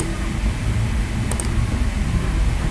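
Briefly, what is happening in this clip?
Computer mouse clicking a few times, each click a short sharp press-and-release tick, over a steady low background hum.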